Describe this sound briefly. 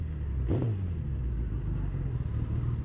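Suzuki Hayabusa's inline-four engine running at low road speed.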